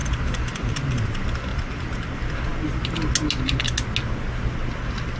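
Light clicking and tapping of small metal parts and tools as a spinning reel is taken apart and reassembled by hand, with a quick run of sharper clicks about three seconds in. A low, steady hum runs underneath.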